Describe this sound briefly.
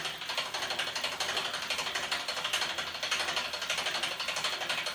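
Homemade electric-motor-driven magnet 'ornithopter engine' spinning fast in its aluminium frame, its moving parts making a steady, rapid mechanical clatter.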